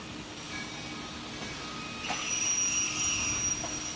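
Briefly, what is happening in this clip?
Fabrication-shop machinery noise: a steady hum.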